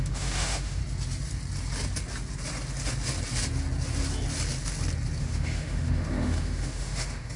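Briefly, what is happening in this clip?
Plastic bags crinkling and rustling as they are handled, with scattered light knocks and clicks over a steady low hum.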